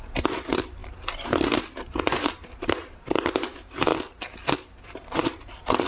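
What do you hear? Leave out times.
Chunks of white shaved, frosty ice being bitten and chewed: a fast, irregular run of crisp crunches.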